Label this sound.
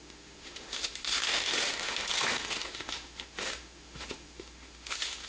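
card pack wrapper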